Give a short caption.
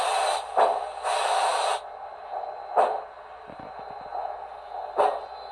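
Soundtraxx Econami sound decoder in an HO-scale Santa Fe 3751 4-8-4 steam locomotive model playing steam sounds through its speaker as the model runs slowly.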